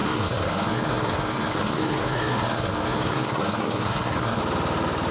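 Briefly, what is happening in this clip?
Riding lawn mower's small engine running steadily.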